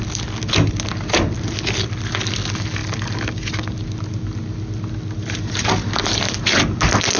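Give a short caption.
Glossy slime mixed with clay and glitter being squeezed, pressed and stretched by hand, giving irregular sticky pops and clicks.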